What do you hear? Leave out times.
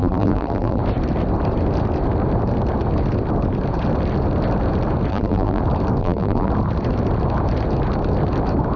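Steady noise of a vehicle driving in heavy rain, heard from inside: tyres on the wet road and rain on the vehicle, with a fine crackle of drops over a low rumble.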